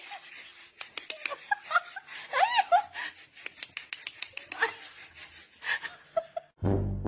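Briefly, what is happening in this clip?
People giggling and laughing softly, with many sharp clicks throughout.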